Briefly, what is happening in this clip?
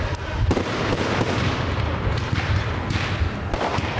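Professional fireworks display.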